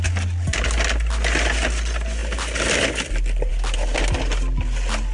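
Paper fast-food bag and burger wrappers crinkling and rustling as hands dig through them, with many quick crackles over a steady low hum.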